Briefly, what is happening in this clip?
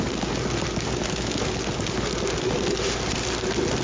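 Outdoor ambience in falling snow: a steady hiss over a low drone.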